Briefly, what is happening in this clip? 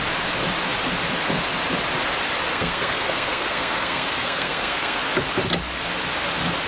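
A steady rushing hiss, rain-like, with a few soft knocks here and there.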